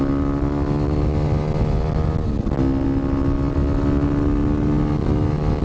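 Yamaha WR250R's single-cylinder four-stroke engine running under way at steady revs, with wind rush. The engine note drops sharply just as the sound starts and dips briefly again about two and a half seconds in.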